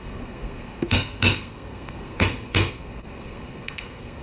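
Two pairs of sharp knocks of small hard objects, each pair a third of a second apart, followed by two faint clicks near the end.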